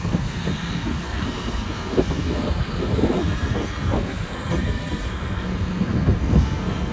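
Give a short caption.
Heavy military trucks in convoy driving past on a wet highway.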